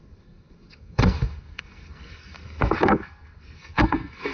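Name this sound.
knocking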